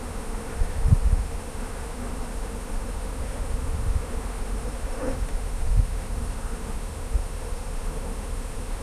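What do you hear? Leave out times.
A flying insect buzzing steadily, its hum wavering slightly in pitch, over low wind rumble.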